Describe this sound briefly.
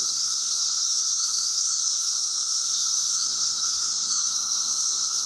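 Massed chorus of Brood XIII seventeen-year periodical cicadas: a loud, steady, high-pitched hiss-like drone with a fainter, lower steady whine beneath it.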